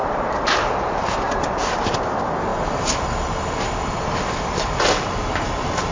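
Footsteps crunching in snow: a few irregular, crisp steps, the loudest about five seconds in, over a steady low background hiss.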